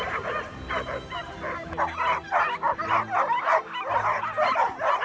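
A large pack of dogs barking together: a dense, overlapping chorus of short, high-pitched barks that grows louder about one and a half seconds in.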